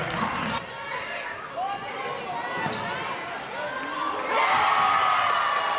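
Basketball game sounds on a hardwood gym court: sneakers squeaking and a ball bouncing, over the voices of players and spectators, louder near the end.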